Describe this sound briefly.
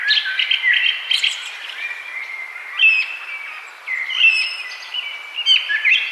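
Songbirds singing: a run of quick chirps and trills, phrase after phrase, over a faint steady hiss.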